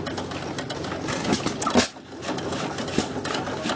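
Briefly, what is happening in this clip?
1918 Domestic antique stationary gas engine running, with a fast, even mechanical clatter from its valve gear and moving parts.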